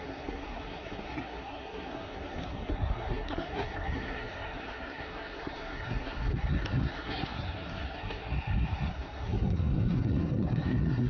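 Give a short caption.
SNCB AM 409 electric multiple unit running away into the distance, its motor whine and rail noise fading.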